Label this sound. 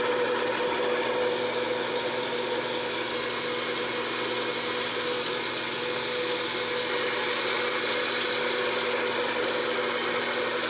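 electric motor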